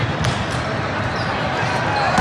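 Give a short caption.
Busy multi-court volleyball hall: a steady babble of players' and spectators' voices with scattered thuds of volleyballs being bounced and hit.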